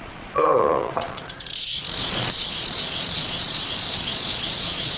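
Fly reel's click-and-pawl drag ratcheting in a fast, steady buzz as line runs through it under the pull of a hooked trout, starting about two seconds in after a few sharp clicks. A short loud burst comes about half a second in.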